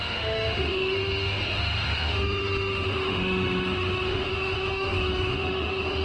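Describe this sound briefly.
High-revving sport bike engine heard from on board at speed.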